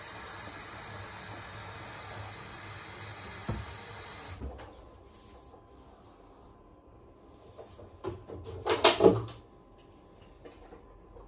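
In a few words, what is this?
refrigerator door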